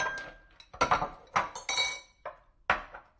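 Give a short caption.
Dishes being washed: plates and cutlery clinking and clattering against each other in irregular bursts, with short ringing clinks and a couple of brief pauses.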